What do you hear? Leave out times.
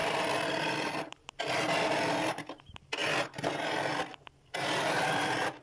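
Large metal spoon scraping thick, flaky frost off the inside of a freezer.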